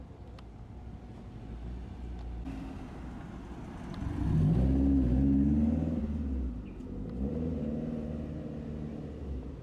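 Lancia Delta HF Integrale's turbocharged four-cylinder engine revving as the car pulls away and accelerates past, loudest about halfway through, then a second, shorter rise in revs as it drives off.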